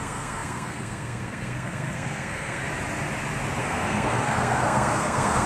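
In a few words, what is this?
rain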